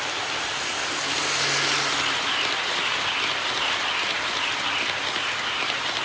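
KATO HO-scale model train, an EF58 electric locomotive pulling 12-series coaches, running past on its track: a steady rattle of the metal wheels on the rails with a faint motor hum, loudest about one and a half seconds in as the locomotive comes by.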